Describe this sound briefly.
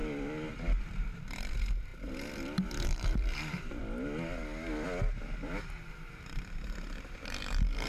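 Motocross bike engine revving up and down as it is ridden through corners, pitch rising and falling, with wind rumble on the onboard microphone and occasional knocks and clatter from the bike over the rough track.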